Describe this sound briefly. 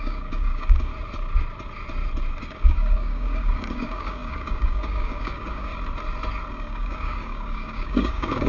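Dirt bike engine revving up and down, with clatter and knocks from the bike over rough ground.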